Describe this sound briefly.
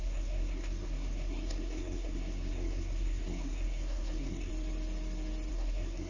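Fishing boat's engine running steadily at a constant speed: an even hum over a low drone.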